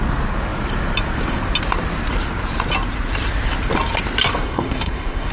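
Small kindling fire of dry silver grass and wooden sticks crackling, with irregular sharp pops and ticks over a low hiss.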